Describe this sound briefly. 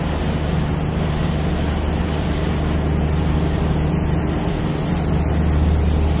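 Steady low rumble of traffic under a hiss of tyres on wet pavement.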